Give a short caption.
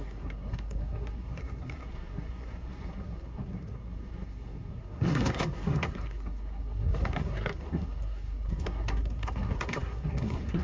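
Off-road vehicle heard from inside the cabin, its engine running low and steady at crawling speed on a rough dirt trail.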